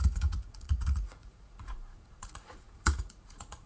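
Computer keyboard being typed on: a quick run of keystrokes with low thuds in the first second or so, then a few scattered key presses and one louder click about three seconds in. The keys are entering number values.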